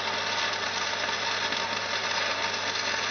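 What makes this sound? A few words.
angle grinder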